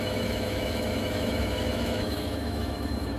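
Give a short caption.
Hafco centre lathe turning a high-tensile steel hydraulic cylinder piston, the carbide insert tool cutting the steel with a steady whine over the lathe's running drone.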